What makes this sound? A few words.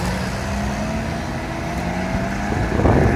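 car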